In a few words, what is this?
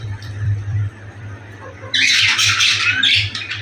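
budgerigar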